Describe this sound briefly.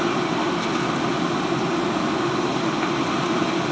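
Steady cabin roar of a Boeing 737-700 in flight, heard inside the cabin: its CFM56-7B jet engines and the rushing airflow make an even, unbroken noise.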